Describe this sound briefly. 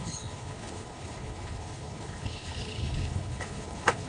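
Outdoor ambience with a faint distant tornado siren holding one steady tone that fades in and out. Low gusts of wind rumble on the microphone, with a few short chirps and clicks.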